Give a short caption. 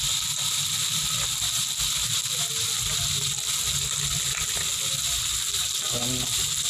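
Sliced onion and green chili sizzling steadily in hot oil in a wok.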